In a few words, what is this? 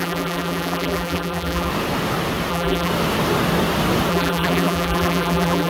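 rain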